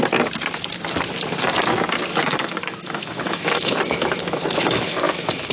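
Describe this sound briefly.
Irregular splashes and knocks of live bait fish being sorted from a cast-net catch: fish flapping and dropping into the live well or back into the water.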